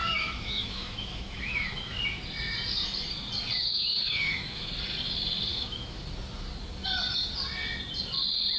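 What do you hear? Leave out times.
Nightingale singing.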